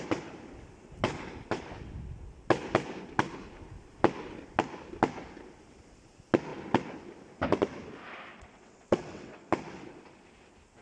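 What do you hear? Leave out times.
Aerial fireworks bursting overhead: a long run of sharp bangs at an irregular pace, often two or three close together, each trailing off in a brief echo.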